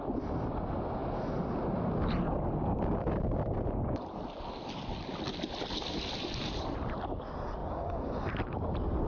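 Seawater sloshing and splashing against a GoPro held at the surface on a bodyboard, with wind buffeting the microphone. Between about three and a half and six and a half seconds in, a hissing rush as water washes over the camera.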